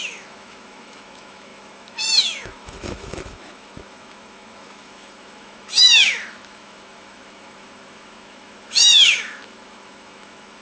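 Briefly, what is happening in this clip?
Very young kitten meowing over and over.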